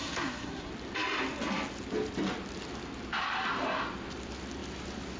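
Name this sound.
food mixing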